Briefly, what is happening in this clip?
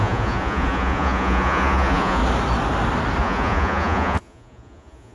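Steady city road traffic noise, a rumble and hiss of passing vehicles.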